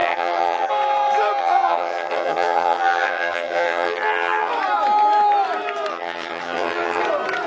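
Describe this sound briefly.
A crowd of football spectators cheering and shouting to celebrate a goal, many voices overlapping.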